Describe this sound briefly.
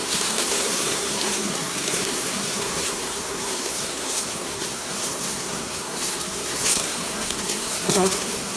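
Swarm of honeybees buzzing in a steady hum. A few brief crackles of dry leaves being handled come through.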